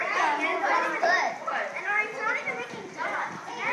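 A group of children talking and calling out over one another.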